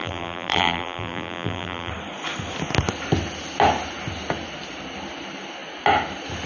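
Wooden rolling pin rolling out dough on a round wooden chapati board, knocking against the board: four sharp wood-on-wood knocks with lighter taps between them.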